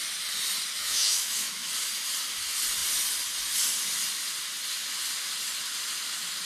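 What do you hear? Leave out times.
Badger Anthem 155 airbrush hissing as compressed air sprays black paint onto fabric.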